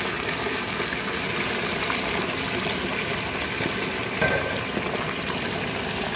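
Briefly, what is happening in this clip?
Raw potato chips deep-frying in a small saucepan of hot oil, just added: a steady sizzle and bubbling with a few sharp pops.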